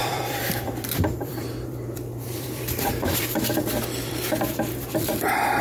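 Handling noise of a Bosch random orbital sander, switched off, being picked up and its sanding pad pressed by hand: a scattering of light clicks and knocks, with a short rub near the end, over a steady low hum.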